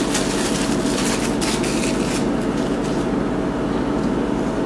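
Plastic wrapping crinkling in short bursts as leftover gum paste is wrapped up to keep it from drying. The crinkling stops a little over two seconds in, leaving a steady room hum.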